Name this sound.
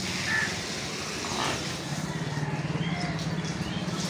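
birds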